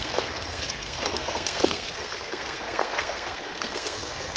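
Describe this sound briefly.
Sea water washing and trickling among shoreline rocks, a steady hiss with a few small clicks.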